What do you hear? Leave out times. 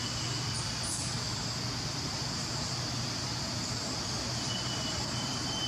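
Steady forest ambience: a constant insect chorus in the high range over a low, unchanging hum.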